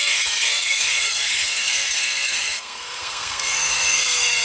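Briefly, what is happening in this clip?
Power grinder grinding a steel blade.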